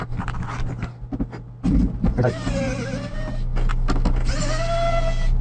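Small electric screwdriver motor whirring in two runs of about a second each, its pitch dipping and rising as it backs out the screws on the underside of the case, after a few light clicks and knocks of handling.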